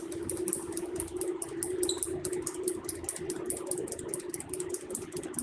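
Micropipette pumped rapidly up and down in a test tube to mix a blood sample into Drabkin's reagent: a fast, even run of light clicks, about five a second, over a steady low hum.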